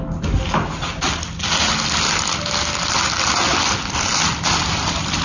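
Clear plastic poly bag crinkling and crackling as a garment is handled and worked out of it, with one sharper, louder crackle about three and a half seconds in.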